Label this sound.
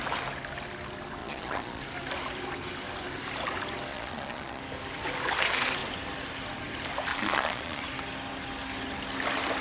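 rc boat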